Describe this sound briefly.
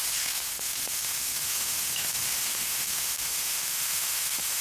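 Beef steaks sizzling as they sear on a hot griddle.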